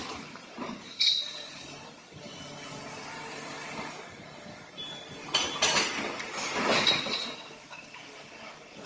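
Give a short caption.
Case hydraulic excavator tearing down a brick building.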